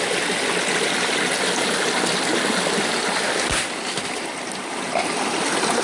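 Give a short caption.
Steady rush of a small stream flowing over a sandy, stony bed.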